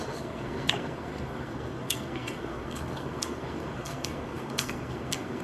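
Snow crab leg shells cracking and snapping as they are broken and picked apart by hand: a scatter of sharp clicks about a second apart, along with quieter wet sounds of eating.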